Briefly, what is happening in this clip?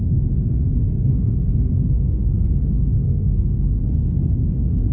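Steady cabin noise inside a Boeing 737: the low rush of airflow and the CFM56 jet engines, with a faint steady hum above it.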